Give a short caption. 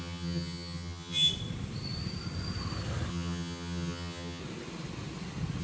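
Steady low rumble of a motorbike ride in traffic, wind buffeting the microphone over the engine.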